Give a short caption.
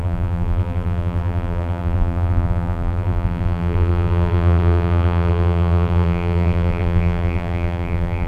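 Yamaha scooter engine idling with a low, steady drone while stopped in a queue.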